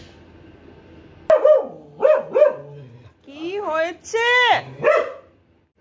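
A small dog barking, about six short, high yelping barks starting about one and a half seconds in.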